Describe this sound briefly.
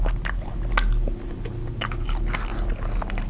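Close-miked chewing: wet mouth smacks and crisp clicks of a man eating soy-sauce-pickled seafood and garlic rice.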